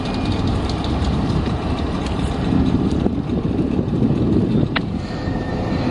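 Steady low rumble of wind buffeting the microphone, mixed with the engines of tugboats holding a tanker against its berth. A single sharp click about five seconds in.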